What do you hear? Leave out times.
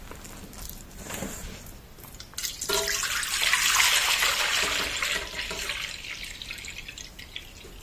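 Milk pouring from a large glass jar into an aluminium pot. After a light knock.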